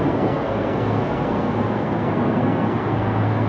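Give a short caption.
Steady low rumble of motor vehicles, with engine hums that rise and fade as they pass.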